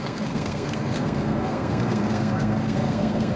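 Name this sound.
bus engine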